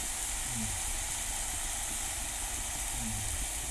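Beetroot halwa (grated beetroot in reduced milk) simmering in a pan, a steady sizzling hiss with a low hum underneath.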